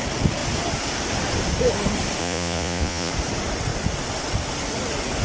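Choppy lake waves washing and breaking onto a stony shore, a steady rushing wash, with wind buffeting the microphone.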